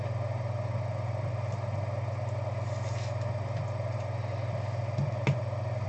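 Steady low electrical or room hum, with a single light click near the end as a card in a hard plastic holder is set down on a stack of cards.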